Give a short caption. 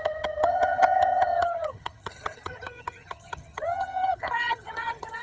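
Long, drawn-out, high-pitched shouts and whoops from people sliding down a sand dune on toboggan boards.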